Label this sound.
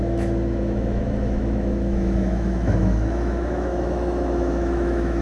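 truck engine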